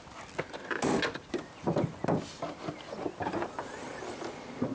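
A run of clunks and knocks from a Range Rover Sport L320 body as the driver's door is shut and the bonnet is released and lifted, the loudest about a second and two seconds in.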